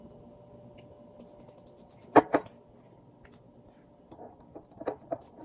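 A glass bottle and a glass measuring cup being handled on a granite countertop: two sharp knocks about two seconds in, then a run of lighter clinks and taps near the end.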